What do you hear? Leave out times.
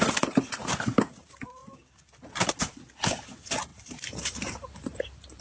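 A dog scuffling with a rooster and hens: irregular bursts of scuffling and flapping.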